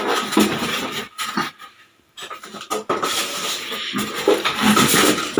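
Cardboard box flaps being pulled open and handled, scraping and rustling in irregular bursts, with a brief gap about one and a half seconds in.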